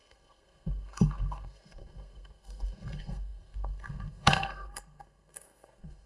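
Bumps, rustles and clicks of books and papers being gathered up at a lectern, picked up close by the microphone. The noises start about half a second in, with one sharp knock a little past the middle.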